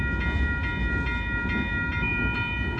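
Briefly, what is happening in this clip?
Freight train cars rolling past on the rails.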